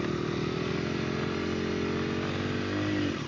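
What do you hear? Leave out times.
Honda XR100R dirt bike's small single-cylinder four-stroke engine running under load, its revs rising and falling as the rider works the throttle.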